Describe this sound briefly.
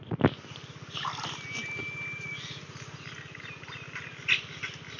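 Water splashing and sloshing as hands grope through shallow, muddy water for fish.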